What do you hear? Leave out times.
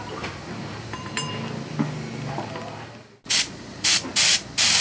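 A few light clinks of a metal spoon against the metal cup of a gravity-feed spray gun.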